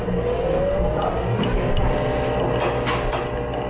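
Nespresso VertuoLine coffee machine brewing into a mug: a steady mechanical whir from the machine, with a hum that rises in pitch within the first second or two.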